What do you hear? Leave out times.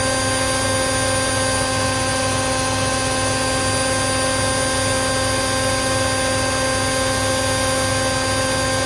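Hoover Ecologic 1300 washing machine on a dry spin test with an empty drum, its motor and drum whining steadily at high spin speed.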